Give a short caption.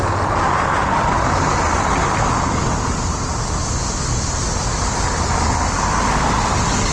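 Car driving through town traffic: a steady low rumble of road and wind noise.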